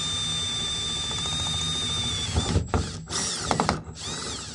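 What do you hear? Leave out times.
Cordless Milwaukee drill boring a twist bit into a steel truck door: a steady motor whine whose pitch shifts with trigger speed.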